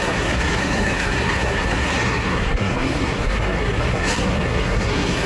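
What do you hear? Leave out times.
Toy remote-control stunt truck's electric wheel motors running with a steady whir.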